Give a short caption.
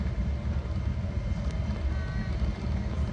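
Steady low rumble in the cabin of a Boeing 777-300ER rolling on the ground after landing: the engines, airflow and wheels running over the pavement, even and unbroken.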